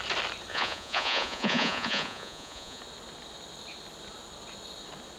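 Boots walking on a dry dirt yard: an uneven run of faint footsteps for about three seconds, then near silence.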